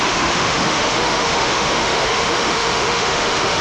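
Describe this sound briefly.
Two Maybach MD655 V12 diesel engines of a Class 52 'Western' diesel-hydraulic locomotive idling steadily while warming up, heard loud and close from inside the engine room.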